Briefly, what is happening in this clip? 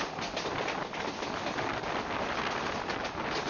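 Two Indian Railways express trains crossing at speed, heard from the doorway of one of them.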